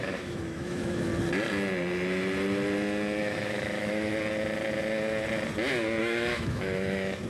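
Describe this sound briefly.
Yamaha RX-King two-stroke motorcycle engine on the move, its pitch climbing and dropping again and again as it revs through the gears.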